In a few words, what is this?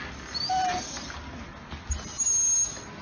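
dog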